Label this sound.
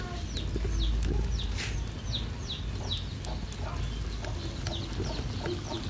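chicken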